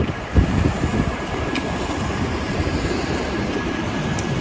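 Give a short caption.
City street ambience.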